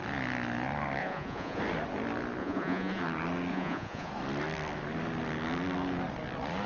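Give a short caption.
Several motocross bikes racing, their engines revving up and down in overlapping rising and falling whines as riders work the throttle through the gears.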